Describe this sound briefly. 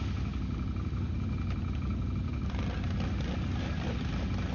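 Can-Am Outlander ATV engine running steadily.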